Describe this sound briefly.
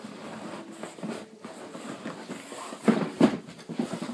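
Handling noise.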